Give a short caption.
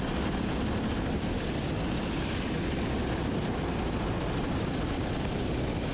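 Go-kart engine running steadily through a lap, heard from the driver's seat with wind rushing over the microphone; its pitch rises and falls only a little.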